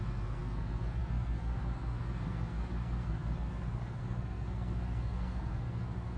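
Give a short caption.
Military vehicle diesel engines idling with a steady low hum.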